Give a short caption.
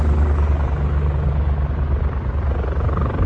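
Bell 430 twin-turbine helicopter flying past.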